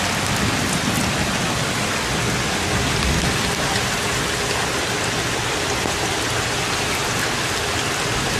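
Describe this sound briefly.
Steady heavy rain during a thunderstorm.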